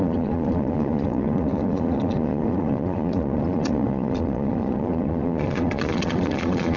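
Steady low hum inside a car cabin, with small clicks and crunches of chewing chicken nuggets and handling sauce cups and packaging, thickest about five and a half seconds in.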